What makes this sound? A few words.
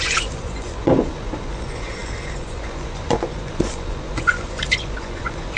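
knife chopping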